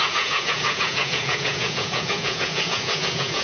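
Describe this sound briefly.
Peppercorn A1 Pacific steam locomotive 60163 Tornado hauling its train at speed, a fast, even rhythm of exhaust beats over steady wheel and rail noise, heard from beside an open coach window.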